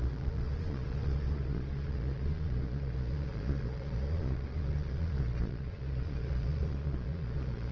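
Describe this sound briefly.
Tow boat's engine running steadily at speed, over the rush of its wake and wind on the microphone.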